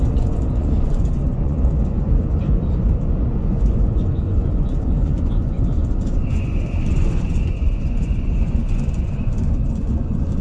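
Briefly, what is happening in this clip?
Cabin of a moving coach bus: steady engine and road rumble.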